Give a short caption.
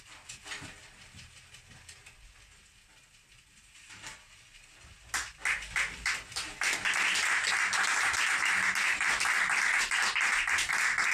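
Large frame drums (daf) being played.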